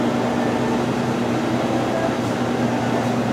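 Steady mechanical hum of room equipment, with a constant low drone and a hiss above it.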